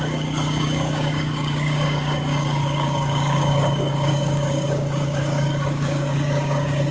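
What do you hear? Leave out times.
Honda motorcycle's engine running at a steady cruising speed while being ridden, with wind and road noise rushing past.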